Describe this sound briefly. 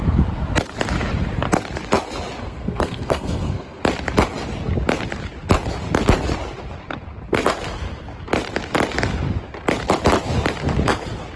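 A 36-shot consumer firework cake firing its shots in quick succession.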